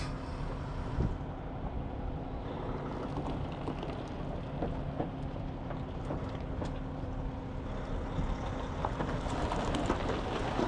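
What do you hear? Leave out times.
Heavy truck's diesel engine running steadily.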